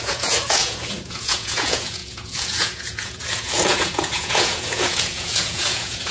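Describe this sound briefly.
Hands tearing open and unwrapping a book's packaging.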